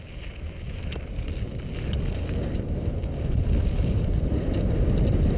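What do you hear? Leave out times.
Mountain bike riding down a dry dirt singletrack.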